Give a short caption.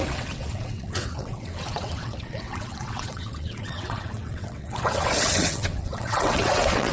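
Water splashing as people swim and wade in shallow river water.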